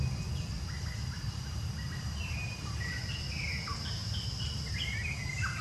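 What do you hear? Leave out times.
Outdoor wildlife ambience: a steady high insect drone over a low rumble.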